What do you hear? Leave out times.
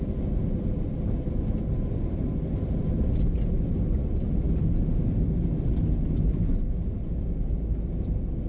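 Steady low drone of a semi-truck's engine and tyres heard from inside the cab at highway speed, with a faint steady tone running through it.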